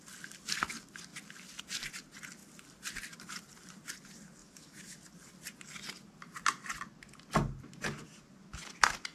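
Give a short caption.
Slime being squished and stretched by hand, a steady run of small sticky crackles and pops.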